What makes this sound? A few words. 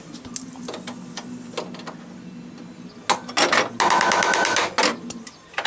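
air tool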